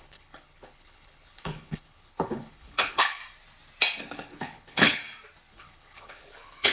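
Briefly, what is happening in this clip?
Wooden spoon scraping and knocking on a serving dish and a stainless steel pot as shrimp are pushed in and stirred through fried rice and vegetables.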